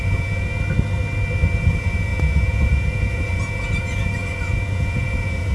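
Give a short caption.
Homemade egg incubator running with a steady hum of several constant tones over a low rumble. Three short bursts of rapid, very high-pitched chirping come and go.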